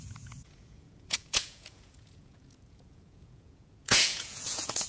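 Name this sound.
air pistol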